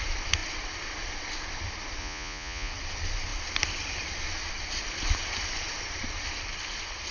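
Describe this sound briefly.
Whitewater rushing around an inflatable kayak running a river rapid, with a low rumble of wind on the microphone and a few sharp splashes.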